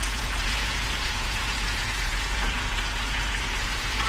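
Chicken pieces frying in hot oil in a steel karahi, a steady sizzle, with a fresh dollop of ginger-garlic paste sitting on top.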